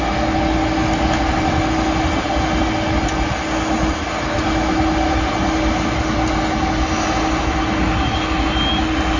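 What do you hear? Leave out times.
Heavy machinery running steadily at a constant speed: a continuous drone with a steady hum over it.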